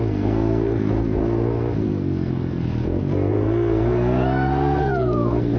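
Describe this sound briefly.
Kawasaki KLX110 pit bike's small single-cylinder four-stroke engine running hard under riding load, heard from the onboard camera, its revs rising and falling constantly with the throttle.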